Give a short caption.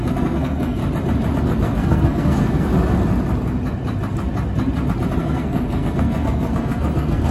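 A motor vehicle engine running steadily in the street, with no breaks or changes in level.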